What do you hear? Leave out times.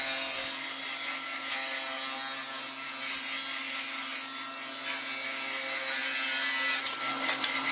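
Ridgid 10-inch table saw ripping about half an inch off the grooved edge of a pine tongue-and-groove board: the motor runs at a steady pitch under the cut for most of the time.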